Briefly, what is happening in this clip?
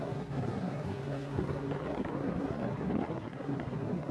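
Gator utility vehicle engine running while driving along a dirt trail, with knocks and rattles over bumps.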